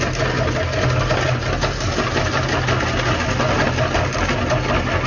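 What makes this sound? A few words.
meat grinder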